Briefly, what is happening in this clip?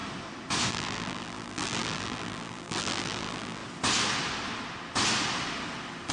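15-ton bridge-type free forging hammer striking a red-hot forging.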